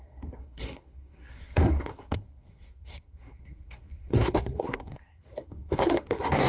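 Household objects being handled and put away: a few sharp knocks and thunks, then a longer burst of rustling near the end.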